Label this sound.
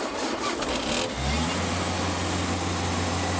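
engine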